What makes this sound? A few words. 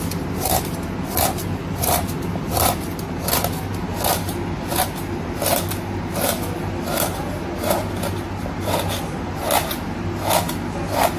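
knife cutting fish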